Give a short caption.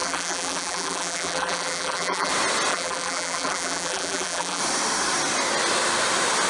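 Hand-held hair dryer blowing loud and steady at close range.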